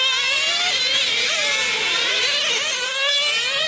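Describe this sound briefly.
Several racing RC cars' motors whining at high revs, several pitches overlapping and rising and falling as the cars speed up and slow down.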